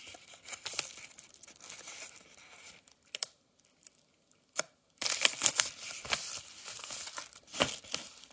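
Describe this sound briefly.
Yellow paper mailing envelope being torn open and handled: paper tearing and crinkling in two spells.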